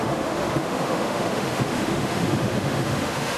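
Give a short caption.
Heavy rain pounding on pavement and a storm-drain grate, a steady hiss.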